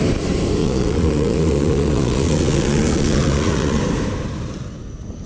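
Hot-air balloon's propane burner firing a long blast, a loud steady rushing roar that starts at once and dies away about four to five seconds in.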